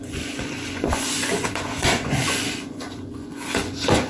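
Uno cards being handled and laid down on a table: soft rubbing, a sharp tap about two seconds in and another near the end, over a faint steady hum.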